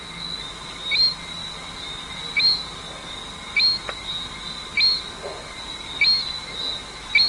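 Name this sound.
animal call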